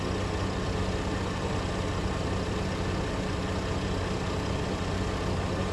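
A steady, low engine hum like a vehicle idling, under an even rushing noise that holds constant throughout.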